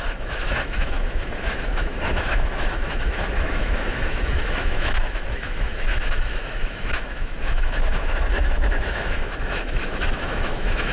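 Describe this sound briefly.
Surf washing and breaking, with wind buffeting the microphone as a low rumble, and a steady run of fine ticks and rattles from a large spinning reel being cranked.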